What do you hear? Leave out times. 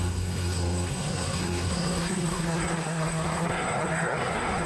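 A camera drone's electric motors and propellers buzzing steadily in flight, with the pitch shifting up and down several times as the motor speeds change. A thin high whine runs through it.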